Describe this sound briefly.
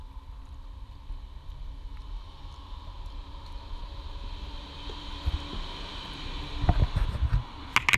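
Steady low wind and handling rumble on a walking camera's microphone.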